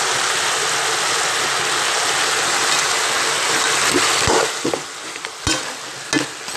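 Seasoned chicken pieces sizzling in an aluminium pot on the stove: a steady hiss that drops away a little past halfway. Then three sharp knocks follow, about a second apart.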